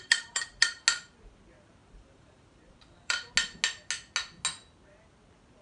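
Metal spoon tapped against a small stoneware bowl: a run of quick ringing clinks, about four a second, through the first second, then a second run of about six clinks from about three seconds in.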